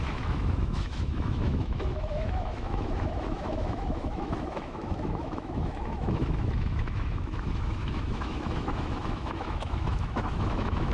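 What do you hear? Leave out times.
Mountain bike riding fast down a gravel trail: wind buffeting the microphone over the rumble of tyres on loose gravel, with the bike rattling over bumps.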